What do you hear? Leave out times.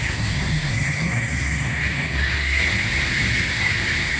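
TIG welding arc on carbon steel pipe at about 130 amps, hissing steadily as the hot pass is run.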